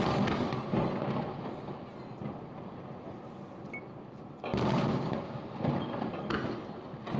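Aerial firework shells bursting: a loud boom just after the start that rolls off over about a second, another loud boom a little before four and a half seconds in, then several smaller sharp cracks.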